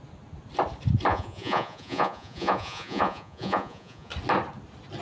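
A series of short, sharp animal calls repeated about twice a second.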